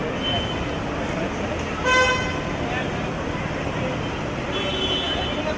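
A car horn gives one short toot about two seconds in. Around it runs a steady rumble of engine and traffic noise, with indistinct voices.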